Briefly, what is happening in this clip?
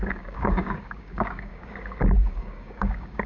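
Water splashing and sloshing against the nose of a surfboard as it is paddled, easing to light lapping and drips while the board sits still.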